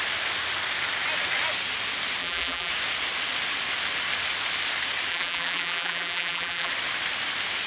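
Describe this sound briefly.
Water-curtain fountain: a steady, even rush of falling, splashing water.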